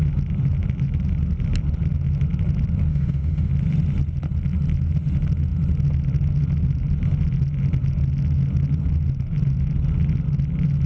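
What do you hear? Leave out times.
Steady low rumble of wind buffeting a camera microphone carried on a bicycle at racing speed.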